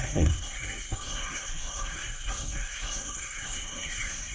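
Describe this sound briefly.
Rainforest ambience.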